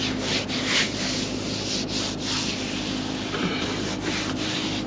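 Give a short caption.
Hands rubbing and pressing a foam traction-pad panel down onto the boat to set its pressure-sensitive adhesive: continuous scuffing.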